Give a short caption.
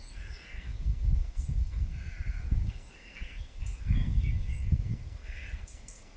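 Wind buffeting the phone's microphone in gusts, with birds calling over it: repeated harsh calls and many short, high chirps.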